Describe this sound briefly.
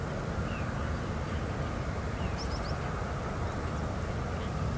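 Small birds giving short high chirps here and there.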